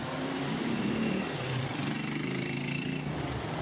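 A car engine passing close by in street traffic, its pitch shifting slightly as it goes.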